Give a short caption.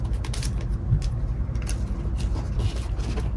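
Trading cards being slid into soft plastic card sleeves: a faint, irregular series of short scratchy rustles and scrapes of card against plastic.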